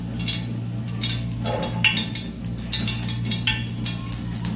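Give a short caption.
Metal spatula scraping and clinking against a frying pan while fried patties are lifted out of hot oil, over the steady sizzle of the frying oil.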